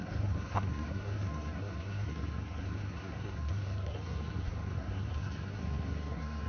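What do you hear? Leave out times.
Honda 150 outboard engine idling with a steady low hum, water lapping lightly against the hull.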